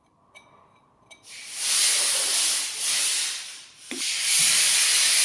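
Steel straightedge rubbed back and forth over the blue-marked face of a machine spindle housing, checking it for flatness: two spells of rubbing hiss of about two seconds each, with a short knock between them.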